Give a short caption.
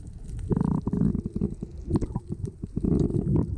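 Muffled underwater sound heard through an action-camera housing: low rumbling and gurgling water with scattered sharp clicks and knocks.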